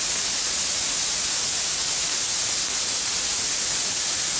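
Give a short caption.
Steady static-like hiss, strongest in the high range, with faint scattered clicks and crackles through it.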